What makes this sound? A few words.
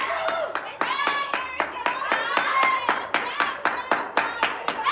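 clapping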